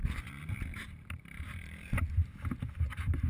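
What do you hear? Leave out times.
Low thumps and knocks of wind buffeting and handling on a helmet camera's microphone.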